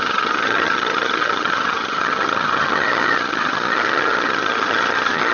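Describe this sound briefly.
Dirt bike's engine droning steadily at cruising speed, heard from a helmet-mounted camera with wind rushing over it.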